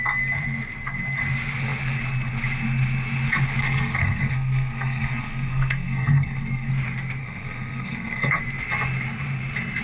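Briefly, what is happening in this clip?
Boat motor running steadily, with a few sharp knocks now and then.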